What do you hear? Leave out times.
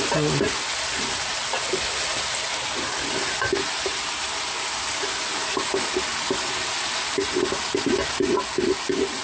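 Bottle gourd, chana daal and masala frying in a pan with a steady sizzle.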